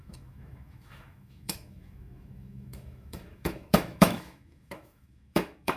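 Small hammer tapping a nail into a wooden table top: a few light taps at first, then a run of about eight sharper strikes in the second half.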